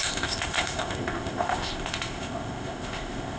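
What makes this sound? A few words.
bird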